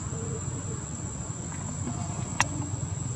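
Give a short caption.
Insects droning outdoors, one steady high-pitched whine that holds without a break, over a continuous low rumble.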